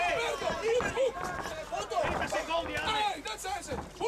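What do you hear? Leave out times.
Overlapping voices shouting from ringside.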